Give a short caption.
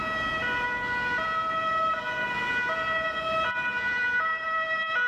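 Two-tone sirens (Martinshorn) of several German fire engines sounding at once, each alternating between a high and a low note, the horns overlapping out of step as the convoy approaches. Road traffic runs underneath.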